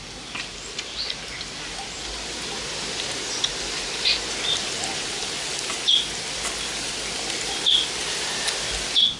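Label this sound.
bird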